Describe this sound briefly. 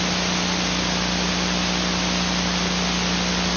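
Steady hiss with a low, constant hum underneath: the noise of a blank recording with no program sound.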